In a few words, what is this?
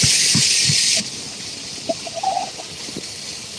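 water faucet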